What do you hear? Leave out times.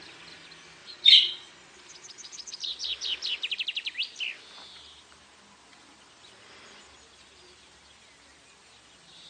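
Young budgerigars calling: several bursts of rapid, trilled chirping, with a few single sharp chirps in between.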